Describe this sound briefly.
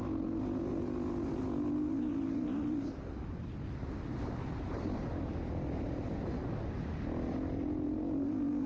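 Dirt bike engine running hard under throttle, heard from on board the bike as it laps a motocross track.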